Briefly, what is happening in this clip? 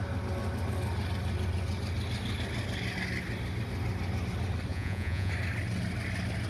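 Two GE C36-7i diesel-electric locomotives with 16-cylinder GE diesel engines pulling a freight train away.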